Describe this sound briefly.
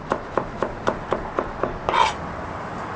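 Chef's knife rock-chopping a carrot into thin slices on a plastic cutting board.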